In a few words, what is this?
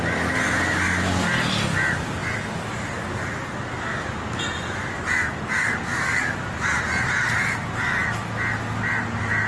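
crow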